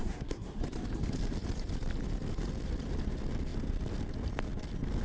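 Royal Enfield Meteor 350's single-cylinder engine running steadily at cruising speed, mixed with wind noise on the microphone.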